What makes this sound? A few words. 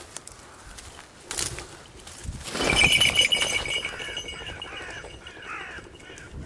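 bird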